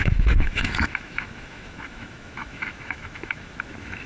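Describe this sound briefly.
A shallow river runs over rocks with a steady rush.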